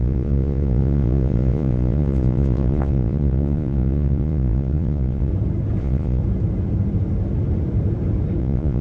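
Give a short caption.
Boeing 777-200 engines and airflow heard from inside the cabin during landing.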